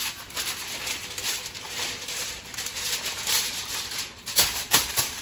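Heavy-duty aluminum foil crinkling and rustling as hands press and fold it around the rim of a half sheet tray, with a few sharper crackles near the end.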